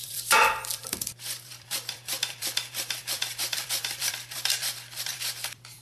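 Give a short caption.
Onions being sliced on a plastic mandoline slicer.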